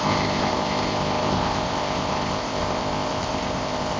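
Steady low background hum and hiss: room tone, with no distinct sounds.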